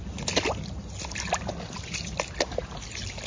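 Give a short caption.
Rubber boots wading through shallow standing water, an irregular run of splashing, sloshing steps.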